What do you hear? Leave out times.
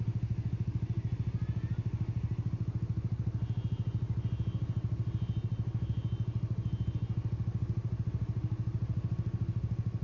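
A nearby engine running at a steady idle, a constant low drone.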